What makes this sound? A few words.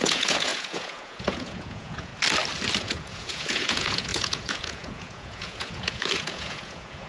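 breaking branches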